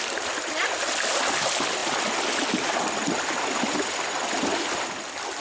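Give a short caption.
Shallow stream water running over stones, a steady rushing, with the hands working in it.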